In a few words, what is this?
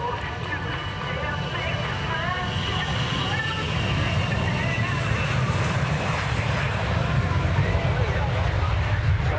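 jet aircraft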